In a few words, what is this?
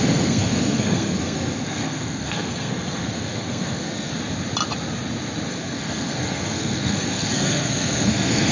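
surf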